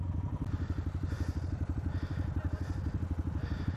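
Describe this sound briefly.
Single-cylinder off-road motorcycle engine running at low revs with a steady, rapid exhaust beat as the bike rides up a rutted dirt trail.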